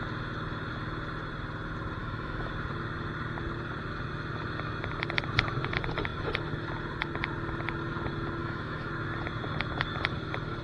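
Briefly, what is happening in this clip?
Honda Rancher ATV's single-cylinder engine running steadily as it is ridden.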